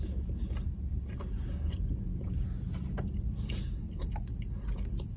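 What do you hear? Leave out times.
Close-up chewing of a bite of orange cream cake pop, soft moist cake inside a candy shell, in small irregular mouth clicks over a steady low hum in a car cabin.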